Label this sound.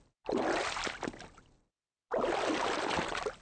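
water splash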